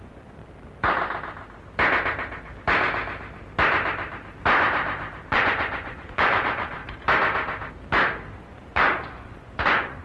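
A bell struck at a slow, even pace, about one stroke a second, ten strokes starting about half a second in, each ringing out and dying away before the next.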